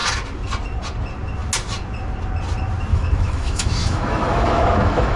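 Light metallic clicks and knocks of a bolt and bracket being handled and fitted by hand in a pickup's engine bay, with a brief rustling swell near the end, over a steady low hum.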